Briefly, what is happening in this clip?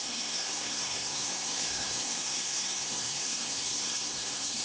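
A CNC scroll-cutting machine's router-bit spindle runs at speed, cutting curved shapes through a laminated pine board. It makes a steady whine over a hiss, with a few faint ticks.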